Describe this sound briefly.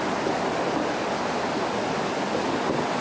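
Loud, steady rushing of whitewater rapids: churning water over rocks, unbroken throughout.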